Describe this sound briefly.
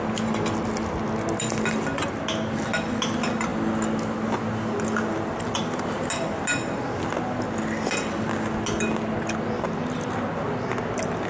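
Spoons and forks clinking against ceramic bowls and plates during a meal, in scattered sharp clicks, over a steady low hum.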